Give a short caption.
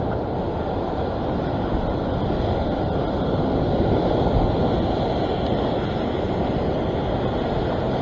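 Heavy surf breaking and washing over coastal rock ledges: a steady rushing of waves, swelling briefly as bigger sets hit, with wind noise on the microphone.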